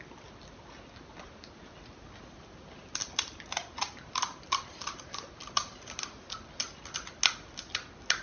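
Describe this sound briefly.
Crisp, hollow panipuri (golgappa) shells cracking as a thumb punches holes in them.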